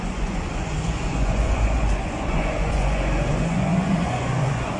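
Street traffic: a double-decker bus's engine running close by, with cars passing, a steady low rumble and hum.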